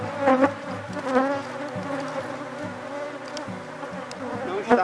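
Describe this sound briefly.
Honeybees buzzing around an opened hive: a steady drone, with single bees flying close past and their buzz rising and falling in pitch.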